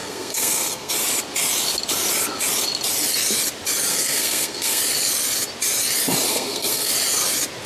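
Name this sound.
aerosol spray can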